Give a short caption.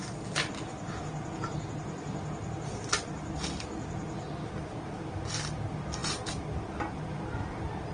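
Raw green bananas being peeled with a small kitchen knife: a handful of short, sharp clicks and scrapes of the blade and stiff peel, spaced irregularly, over a steady low hum.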